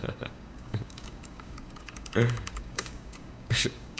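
Typing on a computer keyboard: an irregular run of key clicks as a search query is typed, with a brief sound of voice about halfway through.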